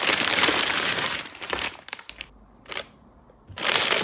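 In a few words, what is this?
plastic packaging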